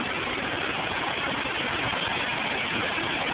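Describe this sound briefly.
Eurocopter AS350 helicopter running steadily, a constant even noise without breaks.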